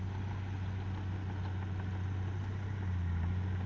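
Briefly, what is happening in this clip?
Diesel engine of heavy earthmoving equipment running steadily with a low, even drone, dipping briefly a few times.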